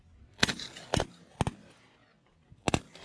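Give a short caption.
A volley of shotgun blasts from a group of waterfowl hunters shooting at snow geese overhead.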